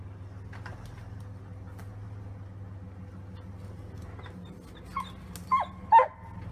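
A dog barks three times, short loud barks about half a second apart near the end, over the low steady running of a Jeep Wrangler's engine as it crawls down the rocks.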